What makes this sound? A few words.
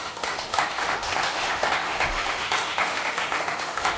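applause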